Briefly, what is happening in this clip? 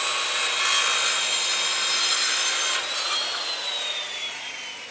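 Corded circular saw cutting across a 2x4 board.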